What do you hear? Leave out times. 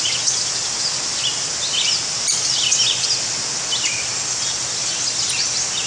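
A steady, high-pitched chorus of insects.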